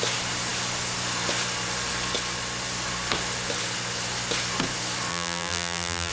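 Steady mechanical hum and hiss of a street-food kitchen, with about seven light, irregular clacks on the iron griddle.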